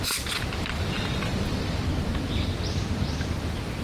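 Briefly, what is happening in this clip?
Clear plastic water bottle handled in the hands.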